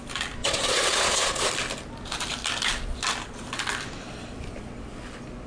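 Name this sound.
tortilla chips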